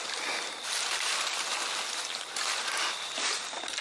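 Dry leaf litter and brush rustling and crackling, with several sharp snaps scattered through it.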